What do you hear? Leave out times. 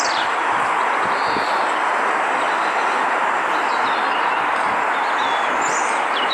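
Small birds chirping now and then, in short scattered calls, over a steady rushing background noise that neither rises nor falls.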